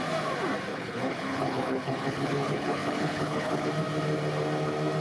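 UAZ 4x4's engine revving hard as it drives through deep, muddy water, its pitch rising and falling in the first couple of seconds and then holding steady.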